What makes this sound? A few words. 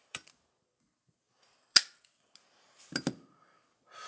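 sound effects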